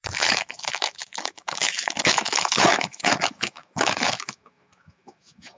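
Foil wrapper of a baseball card pack crinkling and tearing in the hands, in a quick run of short rustles that stops about four seconds in.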